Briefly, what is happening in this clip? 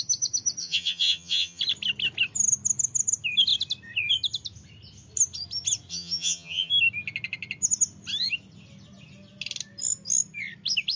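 Hill blue flycatcher (tledekan gunung) singing: long runs of quick, high, varied whistled notes, broken by short pauses between phrases.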